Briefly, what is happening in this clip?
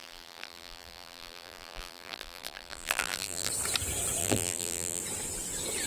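Small birds chirping in many short, quick calls.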